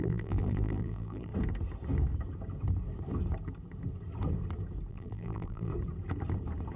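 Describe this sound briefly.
Wind gusting over the microphone, with water slapping against the hull of a small motorboat on choppy water; a low, uneven rumble with occasional knocks.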